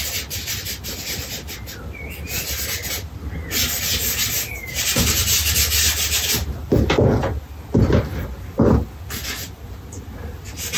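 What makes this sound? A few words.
charcoal drawing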